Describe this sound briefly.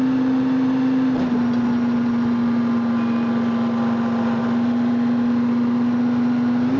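Armoured personnel carrier's engine running with a steady hum.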